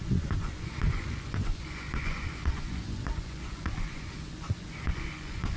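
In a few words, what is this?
ticking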